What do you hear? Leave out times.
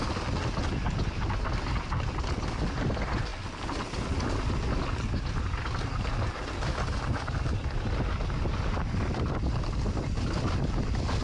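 Wind buffeting the microphone of a mountain bike riding a dirt trail at speed, a steady low rumble over the tyre noise, with many small knocks and rattles from the bike.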